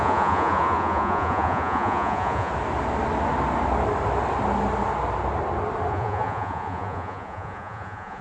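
A passing road vehicle's rushing noise, slowly fading away over several seconds as it recedes.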